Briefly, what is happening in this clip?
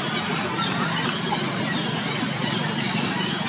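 Steady outdoor background noise with faint, scattered short high chirps and squeaks.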